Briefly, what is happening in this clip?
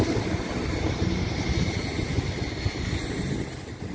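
Hull Trains Class 802 'Paragon' bi-mode train passing along the line. The sound builds as it approaches, is loudest as the carriages go by with a steady hum through the pass, and fades as it pulls away.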